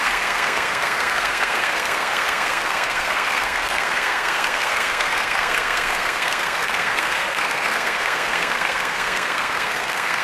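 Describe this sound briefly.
Audience applauding.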